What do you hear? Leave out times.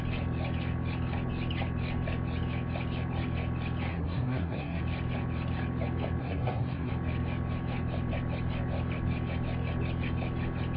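Friction-fire hand drill: a wooden spindle twirled between the palms and grinding into a wooden hearth board, giving a fast, unbroken run of squeaky scratches as it drills in to build an ember. A steady low hum lies underneath.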